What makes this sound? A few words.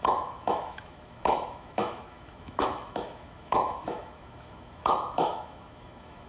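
plop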